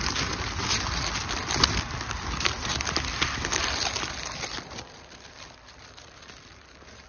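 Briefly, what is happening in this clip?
Footsteps crunching through fresh snow, an irregular steady crackle and crunch with a low rumble of wind on the microphone.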